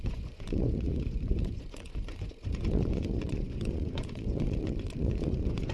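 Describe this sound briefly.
Wind buffeting the microphone on a moving bicycle, with steady tyre rumble over a rough track. The rumble dips briefly a few times.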